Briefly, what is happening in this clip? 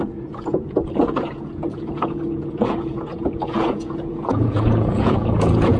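Yamaha 15 hp outboard motor running steadily while trolling, with small sharp clicks from a Rapala lure and its hooks being handled.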